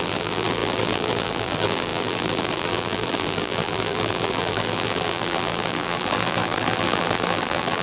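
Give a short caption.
Water of a shallow mountain stream and small waterfall rushing steadily over rocks.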